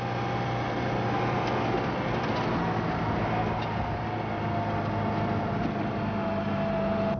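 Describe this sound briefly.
Heavy six-wheeled truck's engine running as it drives along the road, with wind buffeting the microphone.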